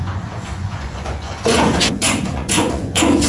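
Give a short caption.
Scattered metal clicks, knocks and clunks of suspension parts and hardware being handled and fitted to the underside of a car body.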